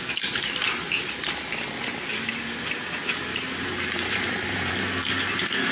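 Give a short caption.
A person chewing a mouthful of soft bacon-and-egg rice-noodle pancake (河粉煎蛋餅) close to the microphone: faint, scattered wet mouth clicks and chews.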